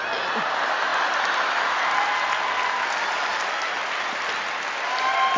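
Theatre audience applauding steadily.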